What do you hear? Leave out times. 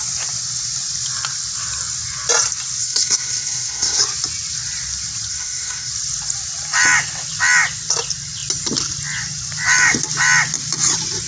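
Slices of aathandangai (wild caper fruit) frying in hot oil in an aluminium kadai: a steady sizzle, with the slotted ladle clinking against the metal as the fried slices are lifted out.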